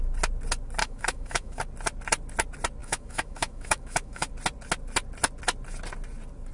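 A deck of tarot cards being shuffled by hand: a quick, even run of card slaps, about six or seven a second, that thins out and stops about six seconds in.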